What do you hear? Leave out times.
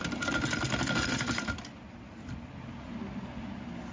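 Sewing machine stitching a seam in two quick runs of rapid, even needle clatter.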